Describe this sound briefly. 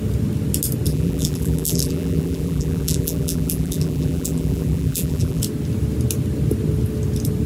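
Rubik's Cube being twisted by hand: quick, irregular plastic clicks as its layers turn, a few of them louder, over a faint low hum.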